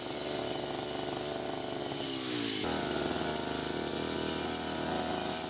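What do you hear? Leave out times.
Backpack two-stroke brush cutter running at high speed, its round metal blade cutting through weeds and grass.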